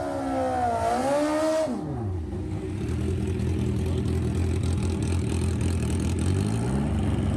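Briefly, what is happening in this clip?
Drag-racing motorcycle engine.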